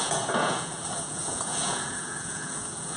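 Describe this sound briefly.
Salmon fillet sizzling steadily in a hot frying pan.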